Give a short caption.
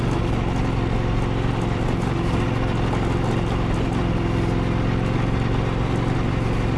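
Ducati Multistrada motorcycle engine running at low revs as the bike climbs a dirt track.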